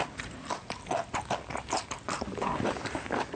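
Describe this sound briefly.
Close-miked eating sounds: fingers pressing rice and fried beef lung together on a banana leaf.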